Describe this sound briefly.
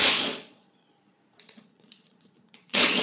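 Screws being backed out of a cordless impact wrench's aluminium gear housing with a screwdriver: a few short bursts of mechanical noise.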